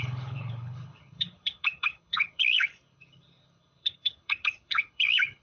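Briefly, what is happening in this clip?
Striated grassbird singing.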